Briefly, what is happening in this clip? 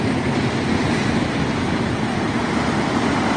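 Sea surf breaking over rocks: a steady rushing wash that swells louder a few times as waves come in.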